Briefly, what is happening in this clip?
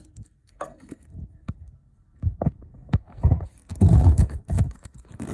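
Handling noise from a canvas tote bag: the fabric and contents rustle and knock.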